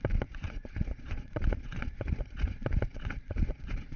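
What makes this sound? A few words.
footsteps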